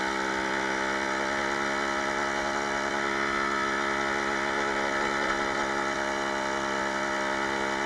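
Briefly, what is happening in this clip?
Jawa 20 Pionýr moped's 50 cc two-stroke single-cylinder engine running as it is ridden.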